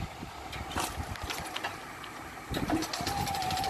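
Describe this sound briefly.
A passing vehicle at a railway level crossing.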